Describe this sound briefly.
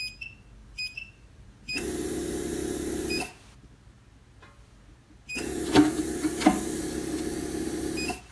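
Touchscreen control panel of a fractional RF microneedling machine beeping as the stylus taps it: many short high beeps, some held as longer steady tones.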